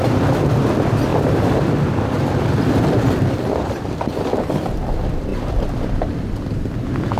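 Pickup truck carrying a camper driving slowly across a snowy parking lot: a low, steady engine hum with tyres crackling over packed snow and ice, and a few small clicks.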